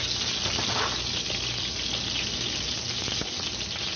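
Chicken breasts frying in oil in a cast-iron grill pan: a steady sizzle, with one light knock about a second in.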